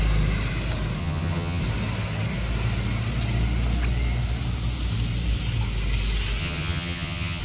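Steady outdoor street noise: a low, fluttering rumble under an even hiss, like traffic on a wet road.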